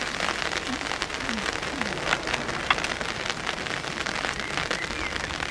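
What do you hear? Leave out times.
Steady rain falling.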